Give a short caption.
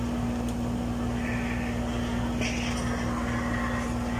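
Xiaomi Zajia GT-301W handheld garment steamer running while steaming a hanging blouse.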